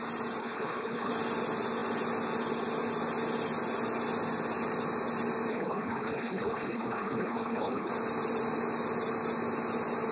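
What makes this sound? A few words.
hum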